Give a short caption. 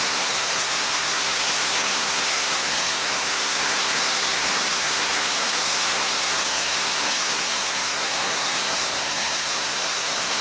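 Heavy tropical rain falling in a steady, even hiss.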